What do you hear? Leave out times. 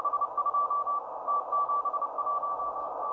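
Morse code from the M12 Russian number station through a Tecsun PL-330 shortwave receiver's speaker in upper sideband: a tone of about 1 kHz keyed on and off in dots and dashes over steady band hiss. Its pitch differs from other receivers on the same signal, which the owner puts down to the PL-330 probably being a little off frequency.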